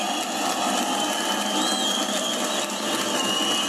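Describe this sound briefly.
Large crowd applauding.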